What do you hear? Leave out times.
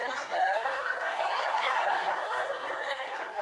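Laughter, with overlapping high-pitched voices, running on without a break.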